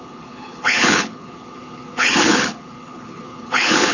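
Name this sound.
sewing machine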